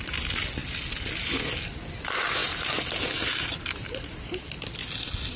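A bag crinkling as it is handled. The crinkle is loudest about two seconds in, followed by a few smaller rustles and light ticks.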